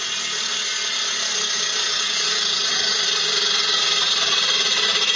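Homemade table saw's motor running steadily with the blade spinning free, not cutting. It grows slowly louder, with a regular pulsing near the end.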